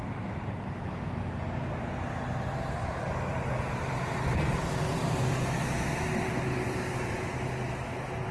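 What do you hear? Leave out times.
Steady road traffic.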